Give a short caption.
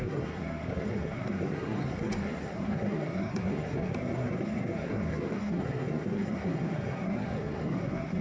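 Steady engine hum running throughout.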